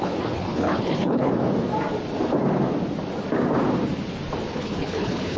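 Repeated heavy thuds of bodies landing on the mat as aikido partners are thrown and take their falls, a thud about every one to two seconds.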